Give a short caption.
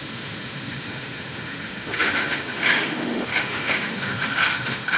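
Lego Technic great-ball-contraption machinery running with a steady motor-and-gear hum, broken by bursts of small plastic Lego balls clattering as they pour out of the tipped wagon and down the modules.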